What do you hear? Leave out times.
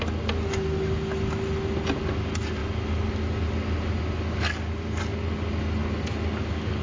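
Cat 304 mini excavator's diesel engine running steadily under digging load, its hum swelling and easing as the hydraulics work the boom and bucket. Scattered sharp clicks and knocks come from the bucket working the soil.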